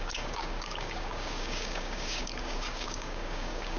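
Close-miked chewing of chocolate with many short, sharp mouth clicks, the loudest just after the start.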